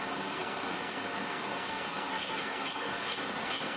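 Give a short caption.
Electric podiatry nail drill running steadily at high speed, its sanding cap grinding a fungus-thickened toenail.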